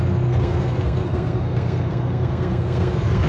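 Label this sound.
bus engine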